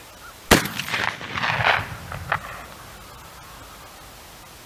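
A single shot from a Remington Versa Max semi-automatic 12-gauge shotgun firing a 3-inch slug, sharp and loud, about a second in, followed by faint rustling and two light clicks.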